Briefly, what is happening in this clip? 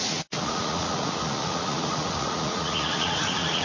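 Roll-fed paper printing press running steadily as the printed web feeds over its rollers.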